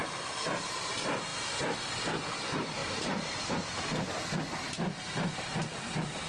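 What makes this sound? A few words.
steam locomotive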